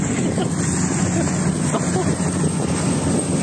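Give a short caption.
Kubota rice combine harvester's diesel engine running steadily with a low hum, with wind on the microphone.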